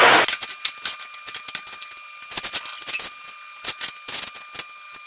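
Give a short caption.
Pieces of 1/8-inch steel plate knocked, slid and scraped on a metal welding table over a steady low hum.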